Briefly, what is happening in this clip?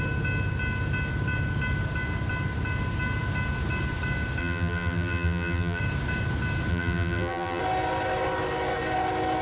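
Diesel locomotive air horn sounding one long continuous blast over the low rumble of a passing train.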